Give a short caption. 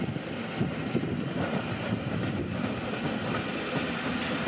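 Rhaetian Railway Ge 6/6 II electric locomotive rolling past at low speed, its wheels clattering over rail joints and points.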